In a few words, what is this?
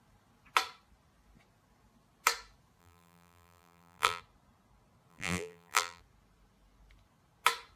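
metronome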